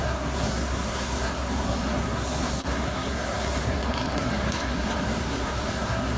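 A steady hum and hiss, with a few faint ticks of a spatula stirring mini marshmallows melting in butter in a pot on the stove.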